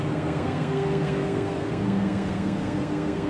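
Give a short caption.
Indoor shopping-mall ambience: a steady low rumble and hum.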